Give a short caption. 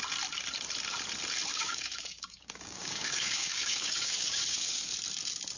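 M&M's and small Milk-Bone puppy biscuits poured from bags into a porcelain toilet bowl, rattling as they land.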